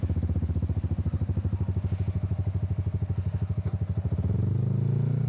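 Yamaha R15 V3 motorcycle's single-cylinder four-stroke engine running at idle with an even, fast pulse, then revved up about four and a half seconds in and dropping back near the end.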